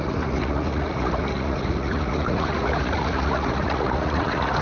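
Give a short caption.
Steady wind buffeting the microphone, mixed with sea water washing against the rocks of a seawall.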